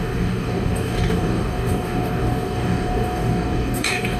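Light clinks of plates and utensils being handled on a kitchen counter, with one sharper clink about three and a half seconds in, over a steady background hum.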